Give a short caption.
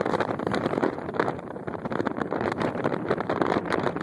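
Wind buffeting the phone's microphone: a loud, continuous rushing noise that flutters and surges irregularly.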